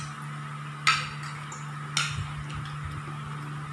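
Cutlery and plates clinking three times at the dining table, the loudest clink about half a second in, over a steady low hum.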